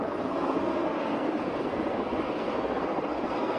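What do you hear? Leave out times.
A single-rotor helicopter flying overhead, its engine and rotor making a steady, unbroken noise.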